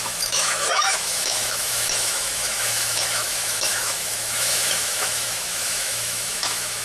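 Sliced mushrooms frying in oil in a metal kadhai, sizzling steadily, while a metal spatula stirs them and scrapes and clacks against the pan, with a cluster of scrapes about a second in and single clacks after.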